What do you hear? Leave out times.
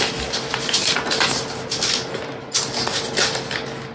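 Photocards and plastic binder sleeves being handled: faint, irregular crisp plastic rustles and small clicks as cards are slid into pocket pages, over a faint steady hum.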